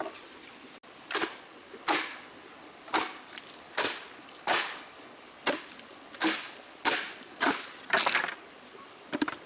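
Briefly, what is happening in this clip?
Machete chopping into green bamboo.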